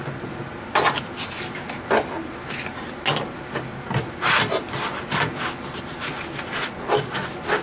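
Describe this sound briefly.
Sliding-blade paper trimmer cutting glitter craft paper into strips, with paper rubbing and sliding as the sheet is repositioned, and small clicks and taps.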